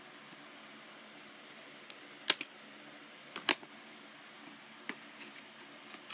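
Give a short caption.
Plastic DVD cases handled and set down on carpet: scattered clicks, taps and scrapes.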